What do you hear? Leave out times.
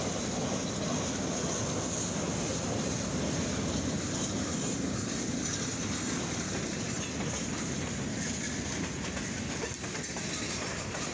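Freight train cars rolling past, a steady heavy rumble with wheels clacking over the rail joints.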